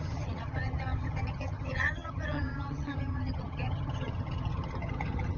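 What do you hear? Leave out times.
A vehicle engine running steadily at idle, a continuous low drone, with people's voices talking over it on and off.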